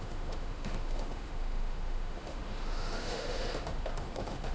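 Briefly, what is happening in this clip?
Laptop keyboard keys on an Asus Eee PC netbook tapped over and over, irregular plastic key clicks, as keys are pressed to get into and move around the BIOS setup screen.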